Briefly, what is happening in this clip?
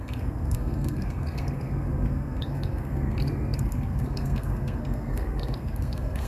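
Summer night neighbourhood ambience: a steady low rumble with a faint, steady high insect trill and scattered small clicks.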